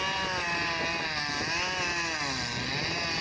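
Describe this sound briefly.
John Deere Timberjack 1110D forwarder's diesel engine running under hydraulic load as its crane works, the engine pitch rising and falling with the load.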